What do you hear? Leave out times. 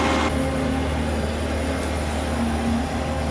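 Six-wheel amphibious ATV engines running at idle, a steady low hum.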